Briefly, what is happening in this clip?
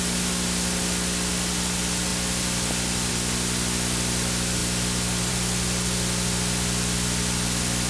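Steady hiss with a loud mains hum and its overtones, unchanging: playback noise of a blank stretch of videotape, with no recorded sound on it.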